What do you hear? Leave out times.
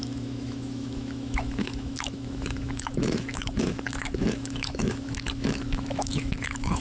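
Close-miked chewing of crunchy food.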